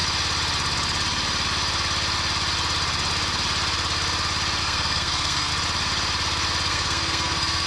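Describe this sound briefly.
John Deere 175 riding mower's Kawasaki engine running steadily while its carburetor mixture screw is turned out. The screw had been only a quarter turn out, and opening it to about 1¼ turns makes the engine run cleaner.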